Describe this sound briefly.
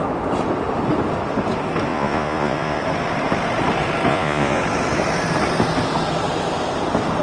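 Narrow-gauge steam train running, its carriages rolling along the track with a steady, dense rumble.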